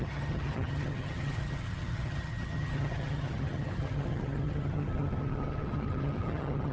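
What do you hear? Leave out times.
Kaabo Wolf Warrior X Pro+ electric scooter being ridden.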